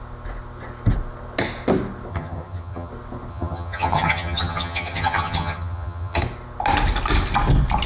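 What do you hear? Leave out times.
Paintbrush swished in a cup of rinse water: a few soft clicks.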